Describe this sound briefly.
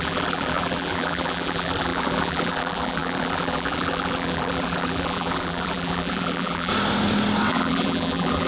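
Large radio-controlled F4U Corsair scale model flying overhead.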